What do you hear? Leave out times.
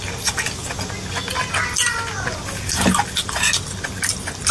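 Close-miked chewing and wet mouth smacks while eating a green chili pepper.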